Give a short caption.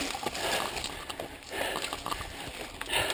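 Mountain bike rattling and knocking as it runs fast down a rough dirt-and-rock singletrack, with irregular sharp knocks over the hiss of the tyres on the trail.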